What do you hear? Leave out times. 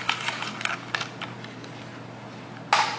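Plastic film-winding mechanism of a Manual reusable 35 mm film camera ratcheting in long stretches of dense fine clicking as the knob is turned to wind the film back into its cartridge. Later come shorter bursts and single clicks.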